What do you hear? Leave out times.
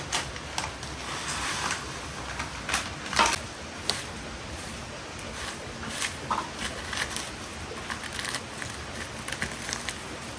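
Plastic food packets crinkling and small seasoning sachets being torn open and squeezed out, heard as irregular sharp crackles over a steady background hiss.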